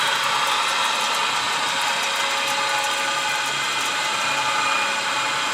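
Electric motor and gear drive of a Swinger (Tide Tamer) jet ski lift, running with a steady whine as it lowers the lift. It runs very smoothly, the sign that the new housing and cable winder are working.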